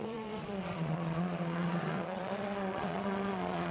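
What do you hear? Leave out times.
Autocross race car engines revving hard on a dirt track.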